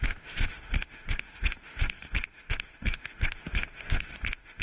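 Running footsteps on tarmac: a steady thud about three times a second, picked up close by a camera worn by the runner.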